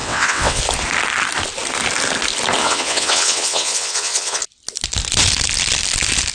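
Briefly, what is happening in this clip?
Dry, brittle black soap shavings crushed and rubbed between the palms.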